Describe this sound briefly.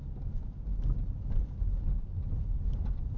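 Road noise inside a moving car's cabin: a steady low rumble of engine and tyres on city streets, with a few faint knocks from bumps in the road.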